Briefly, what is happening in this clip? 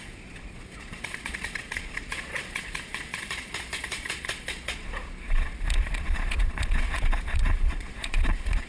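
Paintball markers firing in rapid strings of pops.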